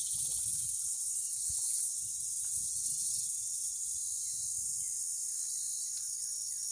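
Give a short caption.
A steady, high-pitched insect chorus with a faint repeating trill, over an uneven low rumble of wind on the phone's microphone.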